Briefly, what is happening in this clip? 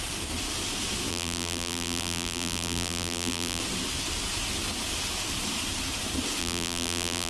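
Heavy rain pelting a car driving on a highway: a steady hiss of rain over the low rumble of the car's tyres and engine.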